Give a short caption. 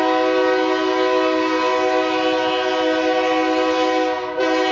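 A diesel locomotive's multi-note air horn sounds three blasts.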